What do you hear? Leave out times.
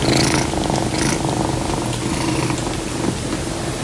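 Kitten purring, quiet and steady, swelling and easing with its breathing.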